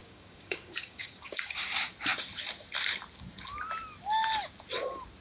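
Macaque calls: three short arched coos in a row about three and a half to four and a half seconds in, among scattered short chirps and clicks.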